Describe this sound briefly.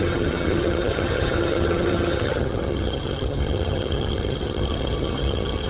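Genie S-40 boom lift's engine running steadily while the boom raises the basket.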